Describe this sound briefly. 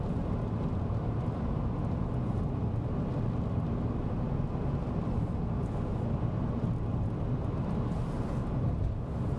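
Steady engine drone and road noise of a Vauxhall Agila, heard from inside the cabin while driving along.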